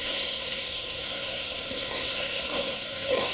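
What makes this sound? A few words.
frying food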